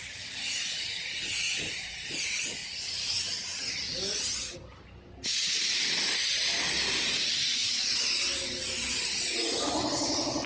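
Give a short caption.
Compressed air hissing from an air spray gun as it is test-sprayed after being found clogged.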